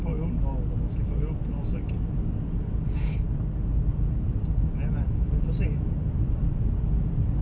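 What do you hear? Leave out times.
Car interior while driving: steady low road and engine rumble heard from inside the cabin, with a few brief, sharper higher-pitched noises scattered through it.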